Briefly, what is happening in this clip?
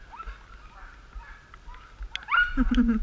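Sled dogs yipping and whining while running in harness.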